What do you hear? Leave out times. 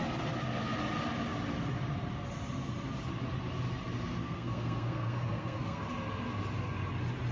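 Waratah (A set) electric train pulling in along the platform and slowing, its traction motors whining in tones that sag slowly lower over a steady low hum.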